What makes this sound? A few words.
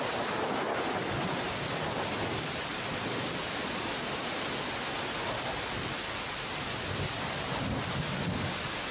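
noise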